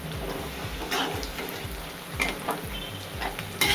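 Fried onions and whole spices sizzling in hot mustard oil and melting butter in a kadhai, with a spatula stirring and scraping the pan in several short strokes, the loudest near the end.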